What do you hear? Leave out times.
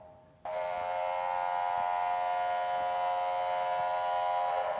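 Anaheim Ducks arena goal horn: two long blasts of a chord of steady tones.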